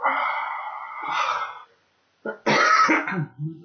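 A man's long, breathy wheeze of laughter, then a short, loud cough-like burst about two and a half seconds in.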